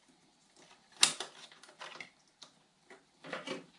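A few light clicks and knocks from small parts being handled, with the sharpest one about a second in.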